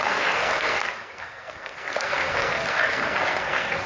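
Audience applause that cuts off abruptly about a second in, followed after a quieter second by crowd noise swelling again.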